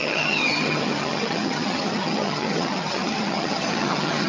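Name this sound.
monkey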